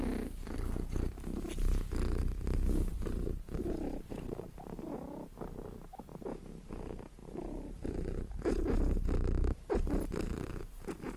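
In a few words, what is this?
cat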